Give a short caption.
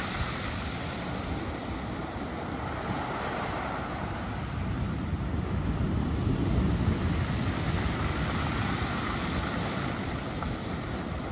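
Ocean surf breaking against rocks and washing into a cove as white foam.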